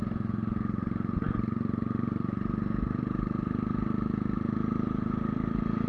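Motorcycle engine running at steady revs while riding, heard from on the bike; its pitch holds even with no revving or gear changes.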